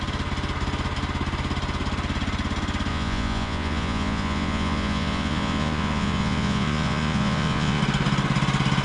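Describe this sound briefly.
Portable band sawmill's gasoline engine running under load as the band blade cuts a frozen red oak log, with steady noise from the cut over the engine.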